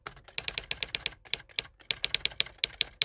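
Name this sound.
typewriter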